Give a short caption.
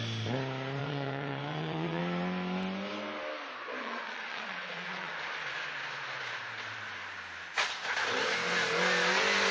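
Fiat 131 Abarth rally car at full stage pace, its engine revving hard, the pitch climbing and dropping repeatedly with the gear changes through the corners.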